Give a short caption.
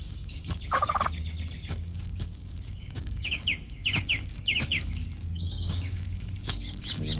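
Birds calling in repeated high chirping phrases.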